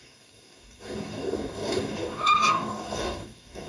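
Frying pan being moved on a gas stove's metal pan grate: metal scraping and rattling that starts about a second in, with a brief high squeak about two and a half seconds in.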